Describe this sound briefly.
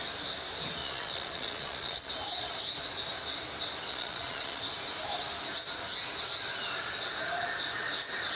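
Forest ambience.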